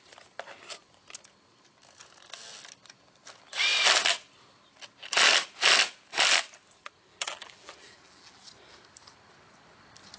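Cordless drill-driver running in a bolt that holds the intercooler: one run of the motor a little over three seconds in, then three short bursts as the bolt is snugged down. Light clicks of tools being handled come before and after.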